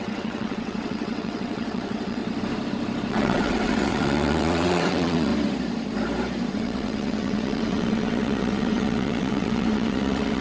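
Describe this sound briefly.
Kubota M125X tractor's diesel engine running at idle.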